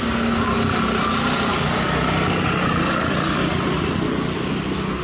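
A steady engine drone with a low hum over an even hiss. A faint, thin high-pitched sound comes and goes about a second in.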